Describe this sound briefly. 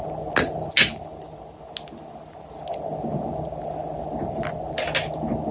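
Metal-cased lipstick tubes being handled and uncapped.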